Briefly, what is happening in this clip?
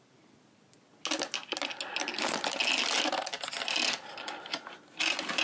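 Pearl-bead necklace rattling and clicking as a cat bats at it.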